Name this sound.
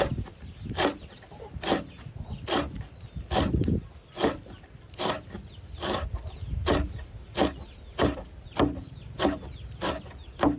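knife chopping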